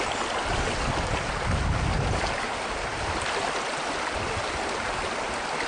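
Steady rush of a shallow creek running over rocks, with low wind rumble on the microphone, strongest about one and a half seconds in.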